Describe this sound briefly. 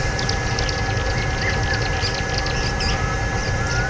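Outdoor bush ambience.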